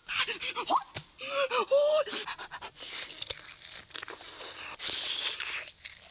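Heavy breathing with a few short pitched vocal sounds, then irregular noisy biting and chewing as a man tears into a whole roast chicken.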